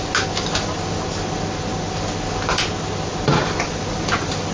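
Small plastic capsule-toy figure pieces clicking and tapping as they are handled, with one louder knock about three and a half seconds in.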